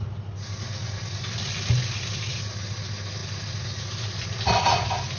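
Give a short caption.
Kitchen tap running into a steel sink.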